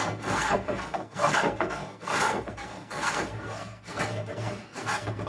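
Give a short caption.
A spokeshave shaving down a wooden axe handle in quick, repeated scraping strokes as the handle is roughed out to shape.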